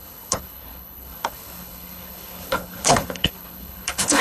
Sound effects > Other mechanisms, engines, machines
All sounds associated with a 35mm plastic microfilm scanner being loaded with microfilm, cranked, fast-forwarded and rewound. Actual research of vintage newspapers at a local library being performed for the recording.